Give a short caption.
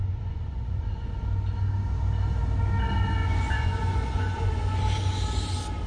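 Mixed freight train hauled by diesel locomotives running past.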